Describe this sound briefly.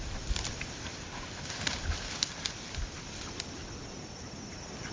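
Light rustling in grass and brush with scattered sharp ticks over a faint steady high whine.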